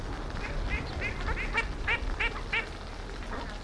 Paseo de la Senda, Griñón, Madrid, España - Tarde en el parque del río con patos
Domingo tarde en un parque muy chulo de Griñón donde hay un pequeño río donde viven patos. Los sonidos de aves que se escuchan son Ánade Real (Anas platyrhynchos). Hay de todas la edades, adultos, medianos y también patitos pequeños con sus mamás. Suele pasar mucha gente por la zona a darles de comer y suelen ponerse nerviosos cuando eso ocurre, deseando coger un trocito de comida. Cerca de nosotros había unos patitos adolescentes pidiéndonos comida. También se puede escuchar el sonido de los pequeños escalones en el río que hacen pequeñas cascadas, y una fuente grande con una tinaja de donde sale agua en cascada. La gente pasar... los niños emocionados con los patitos...
Comunidad de Madrid, España, June 2020